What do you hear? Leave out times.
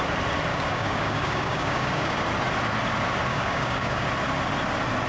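Large truck engines idling with a steady low rumble.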